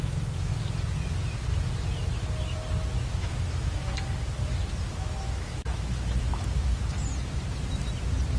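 Wind rumbling on the microphone in an open field, with a few faint short bird chirps and scattered faint clicks over it.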